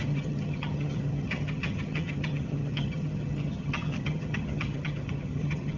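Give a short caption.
Magnetic aquarium glass cleaner with a razor blade being drawn across the glass, making a string of irregular light clicks and ticks as it scrapes algae off, over a steady low hum.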